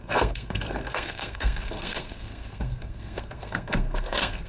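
Plastic wrap being torn and crinkled off a sealed trading-card box, with irregular crackles and a few sharper snaps, the loudest just after the start and again about four and a half seconds in.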